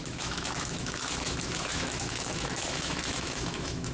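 Plastic bag of shredded Monterey Jack cheese crinkling as hands pull it open and reach inside, a quick run of small crackles.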